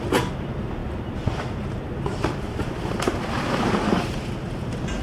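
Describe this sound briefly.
Cardboard box and bubble-wrap packaging being handled.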